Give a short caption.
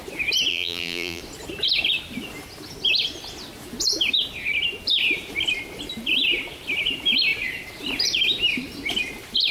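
Birds chirping.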